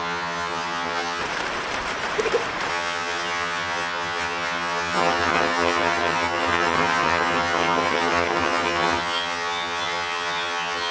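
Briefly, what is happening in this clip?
Outdoor rural ambience.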